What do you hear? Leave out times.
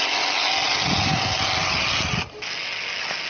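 Small DC hobby motors whirring steadily as they spin the propellers of a homemade bottle-body toy car.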